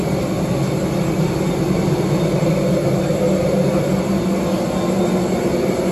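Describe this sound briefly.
Steady, loud mechanical drone of airport apron machinery, with a low hum and no break or change in level.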